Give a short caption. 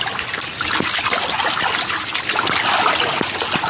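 Shallow muddy water trickling and sloshing as people wade and grope through it by hand.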